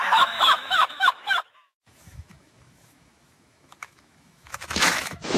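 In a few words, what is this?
voice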